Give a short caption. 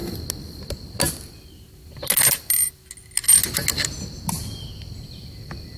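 Bolt of a Remington 722 .308 Winchester rifle being worked after a shot: a scattered series of sharp metallic clicks and clinks of steel and brass as the bolt is opened and the spent case comes out.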